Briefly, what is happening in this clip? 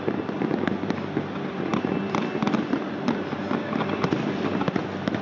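Aerial fireworks fired from barges offshore, many shells bursting in quick succession: a continuous run of bangs and crackles with no pause.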